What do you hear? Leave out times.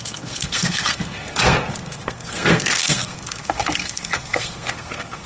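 Threaded metal plug of a DC power cable being screwed onto the metal power socket of a signal jammer.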